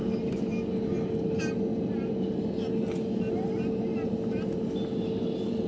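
Jet airliner cabin noise while taxiing: a steady engine hum carrying one constant tone, heard from inside the cabin, with faint voices under it.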